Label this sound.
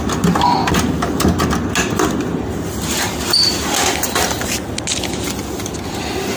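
clicking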